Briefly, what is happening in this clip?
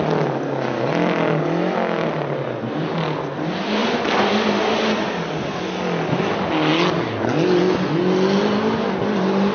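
Lancia Delta HF Integrale Group A rally car's turbocharged four-cylinder engine revving hard and falling back again and again through gear changes and lifts off the throttle.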